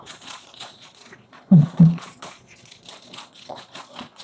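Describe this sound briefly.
Dry crunching and crackling as ingredients are crumbled between the fingers over a cooking pot.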